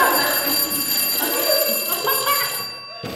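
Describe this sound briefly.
People chuckling and laughing.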